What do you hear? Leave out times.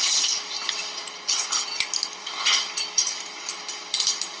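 Irregular clinking and clicking of metal surgical instruments, such as forceps and retractors, being handled, with rustling in between.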